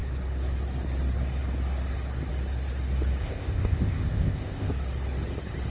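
LIRR DE30AC diesel-electric locomotives approaching slowly, a steady low engine rumble that swells a little near the end.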